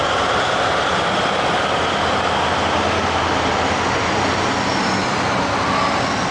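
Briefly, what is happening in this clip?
Giant mining haul trucks running, a steady heavy diesel drone with faint whines that drift slowly in pitch.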